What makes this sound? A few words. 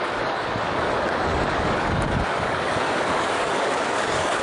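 ocean waves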